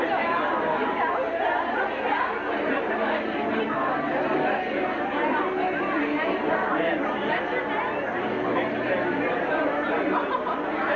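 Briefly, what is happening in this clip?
Crowd chatter: many people talking at once in a steady hubbub of overlapping conversation, with no single voice standing out.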